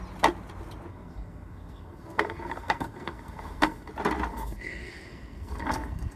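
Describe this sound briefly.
Scattered clicks and knocks from a plastic toy lawn mower being pushed by a toddler, over a faint low background hum.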